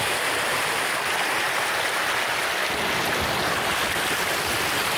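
River water running over rocks and through small cascades, a steady rush.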